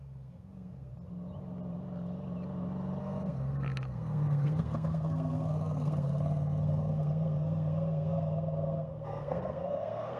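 An old bonneted rally truck's engine running hard as the truck speeds along a gravel stage, growing steadily louder as it approaches. Near the end the engine pitch dips and then climbs again.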